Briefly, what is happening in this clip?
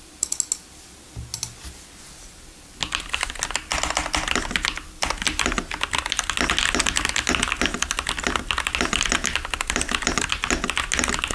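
Typing on a Wuque Studio IKKI68 Aurora gasket-mount mechanical keyboard fitted with ThicThock Konpeitou switches, lubed with 205g0 and filmed: a couple of single keystrokes.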